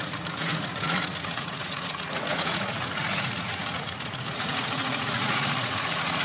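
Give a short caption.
Several demolition-derby car engines idling and revving together, their pitch rising and falling as the cars manoeuvre.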